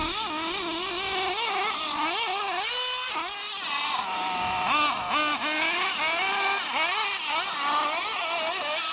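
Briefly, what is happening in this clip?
Xray XT8 nitro RC truggy's GRP .21 glow engine with a tuned pipe, revving up and down over and over as the throttle is worked while it drives, its pitch rising and falling constantly.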